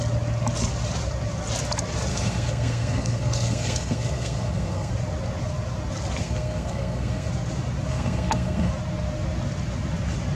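A motor running steadily as a low hum, with scattered light clicks and rustles over it and one sharp click about eight seconds in.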